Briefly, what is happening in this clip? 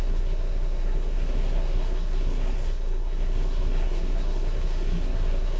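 Telehandler's diesel engine running steadily, heard from inside the cab.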